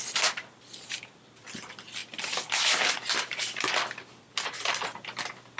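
Paper rustling as notebook pages are handled and turned, in several short irregular rustles.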